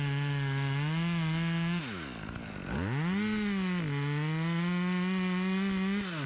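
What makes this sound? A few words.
chainsaw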